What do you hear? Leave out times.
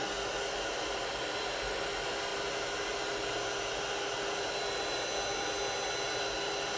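Craft embossing heat tool blowing steadily, a constant rushing noise with a faint steady whine from its fan, as it dries freshly sprayed ink on a CD.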